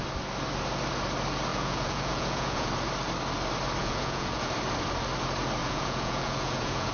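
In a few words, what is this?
box fan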